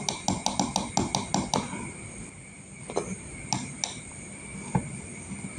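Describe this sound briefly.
Typing on a computer keyboard: short runs of key clicks.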